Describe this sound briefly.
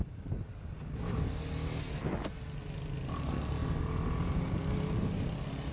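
Motorcycle riding on a helmet-camera microphone: engine and wind noise running continuously, changing abruptly between clips.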